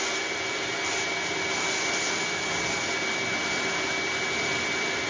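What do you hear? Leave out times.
Pressure washer running, its water jet blasting grime off styrofoam hydroponic panels: a steady spray noise with a constant high whine from the machine throughout.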